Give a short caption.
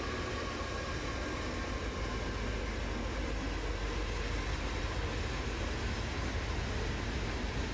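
Union Pacific freight train rolling past at speed: a steady, loud rumble of diesel locomotives and freight cars, with wheels clattering on the rails.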